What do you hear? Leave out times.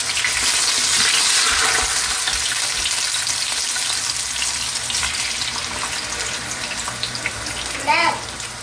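Small tortillas dipped in red chile sauce frying in hot oil in a nonstick griddle pan, sizzling steadily.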